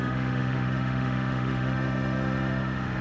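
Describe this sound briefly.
Triumph Street Triple 765 RS inline three-cylinder engine running at low speed in traffic.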